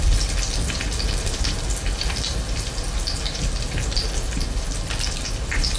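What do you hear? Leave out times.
Batter-dipped courgette flowers frying in hot oil: a steady sizzle with many small crackles.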